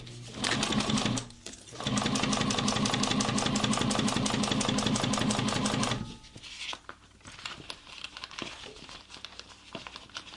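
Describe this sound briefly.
Juki 1541 industrial walking-foot sewing machine stitching in runs.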